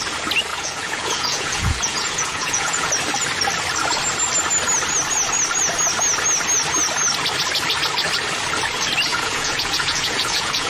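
Waterfall pouring steadily into a pool, with small birds singing rapid, high-pitched chirps over the rush of water. About halfway through, one bird gives a quick run of about a dozen down-slurred notes. A brief low thump comes about one and a half seconds in.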